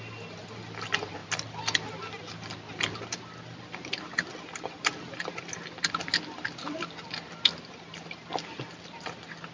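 A person chewing chicken and rice up close, with wet mouth sounds and irregular sharp lip and tongue clicks.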